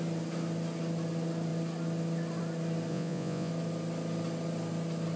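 Towing speedboat's engine running at a steady pitch under load, with the rush of the churning wake.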